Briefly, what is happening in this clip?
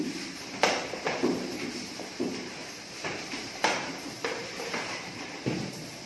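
Irregular knocks, taps and rustles of objects being handled on a classroom table, in an echoing room.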